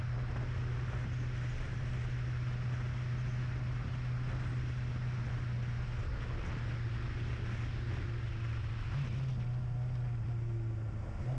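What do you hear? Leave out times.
Motorcycle engine running under load on a climb, with wind rushing over the microphone.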